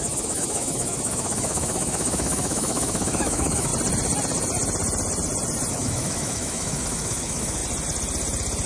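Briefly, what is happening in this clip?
Bell 407 helicopter running on the ground, its engine and rotor making a steady, loud noise with a strong high-pitched hiss.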